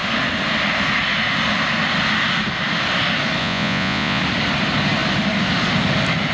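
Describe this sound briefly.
Emirates Boeing 777-300ER's GE90 turbofan engines running as the airliner taxis past.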